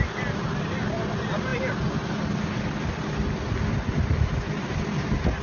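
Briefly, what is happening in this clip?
Steady low rumble of engines and wind at a house fire.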